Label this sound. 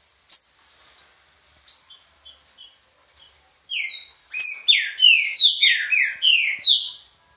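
songbird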